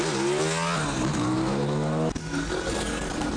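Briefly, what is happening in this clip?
Motor vehicle engine running under road noise.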